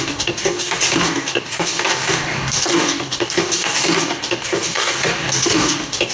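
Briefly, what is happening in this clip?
Semi-automatic ultrasonic earloop welding machine for face masks running its cycle.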